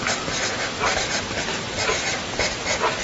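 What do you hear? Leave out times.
Tombow Mono 100 B-grade graphite pencil writing on a Rhodia graph-paper pad, faint and quiet. Short separate scratches and taps of printed letters give way, in the later part, to longer continuous strokes of cursive.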